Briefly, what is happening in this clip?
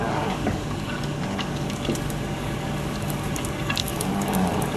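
Hot oil bubbling and crackling in a stainless steel stockpot as flattened green-plantain slices (tostones) fry.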